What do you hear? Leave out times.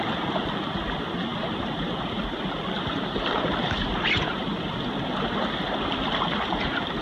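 Steady rushing of river water running over a shallow, rocky riffle, with a few faint brief ticks.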